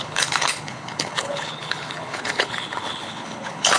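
Frog lure's packaging being opened by hand: crinkling and sharp clicks, a quick cluster about half a second in and a louder snap near the end.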